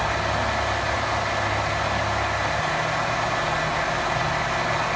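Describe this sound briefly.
Clausing CV-2060 CNC lathe running a program: a steady machine hum with a low drone that shifts in level and faint steady whining tones, as the spindle turns and the carriage feeds along the Z axis.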